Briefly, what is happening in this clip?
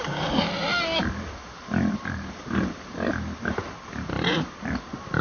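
Chickens clucking.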